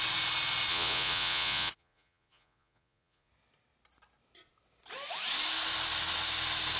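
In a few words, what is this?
power tool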